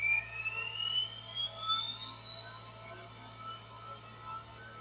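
Steam locomotive's cold water pump, the feed pump for the Worthington feedwater heater, running on compressed air instead of steam. It gives a high whine that rises steadily in pitch as it speeds up.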